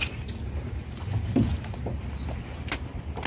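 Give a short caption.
Hands and a knife handling a freshly cut jackfruit over foil and plastic wrapping.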